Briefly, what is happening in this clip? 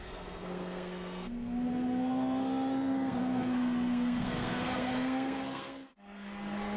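BMW S1000 XR motorcycle's inline-four engine running hard through a series of corners.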